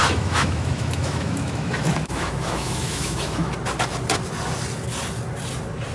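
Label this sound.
snow footsteps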